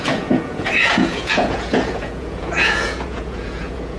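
A man breathing out hard during push-ups, one breath about a second in and another near three seconds, with a few short knocks in between.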